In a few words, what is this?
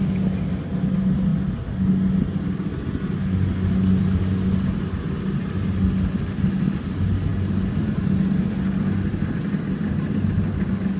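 combine harvester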